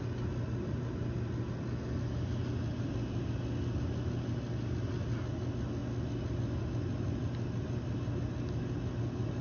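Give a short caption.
York gas furnace running steadily while it fires: a constant low hum with an even rush of air from the draft inducer fan and burners.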